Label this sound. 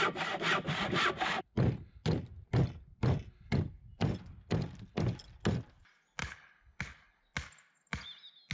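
wood tool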